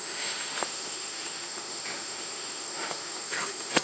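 Steady chorus of insects, a constant high-pitched drone, with a few faint clicks and one sharp click near the end.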